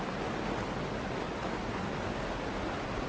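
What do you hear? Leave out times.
Steady road and tyre noise of a car driving on a snowy, slushy road, heard inside the cabin through a dash cam's microphone: an even hiss and rumble with no distinct events.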